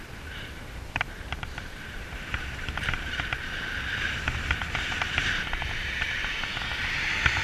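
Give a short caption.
Mountain bike riding along an asphalt road.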